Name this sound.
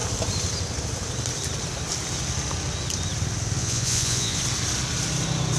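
rustling foliage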